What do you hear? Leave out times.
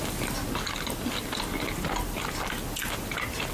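Close-miked chewing of a bread sandwich topped with red salmon caviar: faint, irregular wet mouth clicks and small pops.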